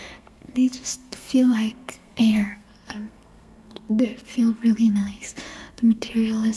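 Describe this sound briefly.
Only speech: a woman whispering close to the microphone in short phrases.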